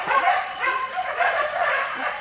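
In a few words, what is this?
dog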